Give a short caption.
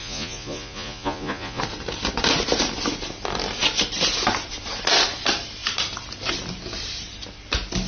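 A sheet of white paper being folded and creased by hand on a cloth-covered table: intermittent rustling and sliding with sharp creasing strokes.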